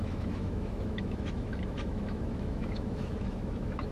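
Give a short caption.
Steady low hum inside a parked car's cabin.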